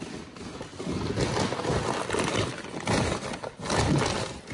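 Paper packing crumpling and rustling as it is handled and pulled away, in irregular bursts with louder crinkles toward the end.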